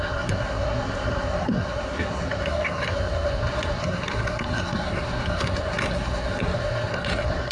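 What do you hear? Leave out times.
Steady electrical hum made of several held tones, with scattered small clicks and scrapes as wire nuts are twisted onto wires in an electrical disconnect box.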